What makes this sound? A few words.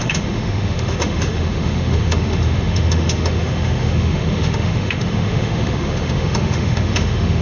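cordless ratchet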